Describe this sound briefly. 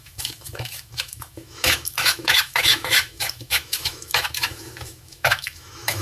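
Plastic MRE spoon stirring shredded chicken in sauce and scraping and clicking against a stainless steel compartment tray, in quick irregular strokes.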